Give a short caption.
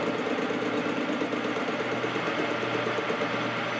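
Metal lathe running a turning cut on a spur gear held on a mandrel, the tool skimming the tops of a couple of its teeth.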